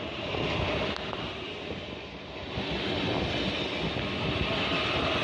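Double-deck passenger train running past close to the platform: a steady rumble and hiss of wheels on rails, with a sharp click about half a second in.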